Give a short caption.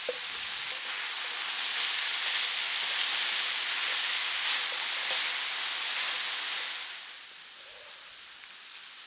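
A run of sharp knocks.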